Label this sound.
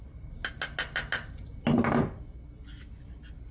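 pistol parts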